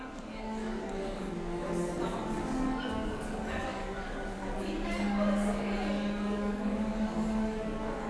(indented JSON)
{
  "title": "Montreal: Berri-UQAM metro (cello) - Berri-UQAM metro (cello)",
  "date": "2008-10-09 11:09:00",
  "description": "equipment used: M-Audio MicroTrack II\ncello in Berri-UQAM metro tunnel",
  "latitude": "45.51",
  "longitude": "-73.56",
  "altitude": "27",
  "timezone": "America/Montreal"
}